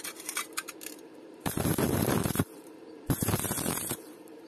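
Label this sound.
welding arc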